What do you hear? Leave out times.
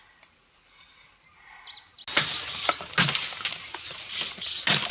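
Dry bamboo litter and stalks crackling and snapping as someone pushes through a bamboo thicket.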